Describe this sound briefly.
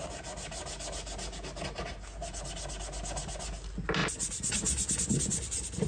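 Bursts of rapid scrubbing and rubbing on the soapy plastic body panels of a Smith Corona Silent typewriter, with quieter rubbing between the bursts and a few sharp knocks.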